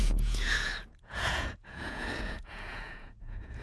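A man's breathy sighs and exhalations, several in a row, after a deep low rumble fades out in the first second.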